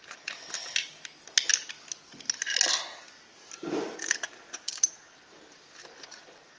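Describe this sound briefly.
Plastic Lego bricks clicking and clattering as they are picked up and pressed into place, an irregular run of sharp clicks with a few short rustling handling noises.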